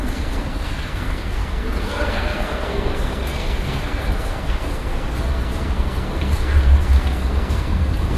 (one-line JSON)
{"title": "Margit híd, Budapest, Hungary - (156 BI) Metro at Margit hid", "date": "2017-06-14 14:56:00", "description": "Binaural recording on a metro platform at Margit hid.\nRecorded with Soundman OKM on Sony PCM D100", "latitude": "47.52", "longitude": "19.04", "altitude": "107", "timezone": "Europe/Budapest"}